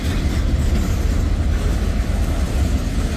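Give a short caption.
Freight cars of a mixed freight train rolling steadily past, with a continuous low rumble and the wheels clacking over rail joints.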